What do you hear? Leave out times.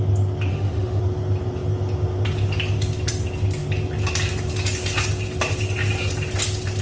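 An egg frying in a wok, sizzling, with a metal spatula scraping and clicking against the wok. A steady low hum runs underneath.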